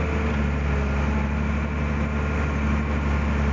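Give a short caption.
Mitsubishi hydraulic excavator's diesel engine running steadily under working load while digging out a drain. Its drone stays even, and its tones shift in pitch several times as the arm and bucket move.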